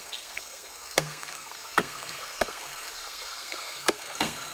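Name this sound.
axe chopping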